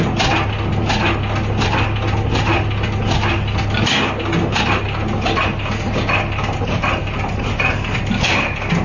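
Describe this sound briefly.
12 hp Hercules single-cylinder hit-and-miss stationary engine running, with sharp, irregularly spaced exhaust pops and metallic clatter over a steady low hum.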